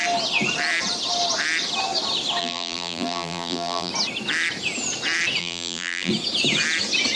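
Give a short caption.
Small birds chirping and twittering with rapid, high calls.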